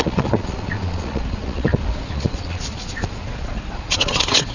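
Hands handling a small wooden clock frame and board, giving a few light knocks and taps, with a short scraping rustle about three and a half seconds in.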